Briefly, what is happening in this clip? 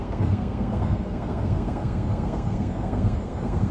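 SJ electric passenger trains passing on the tracks below: a steady rumble of wheels on rails with some clickety-clack and a faint squeal.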